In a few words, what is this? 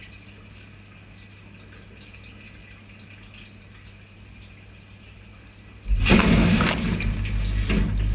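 dishwasher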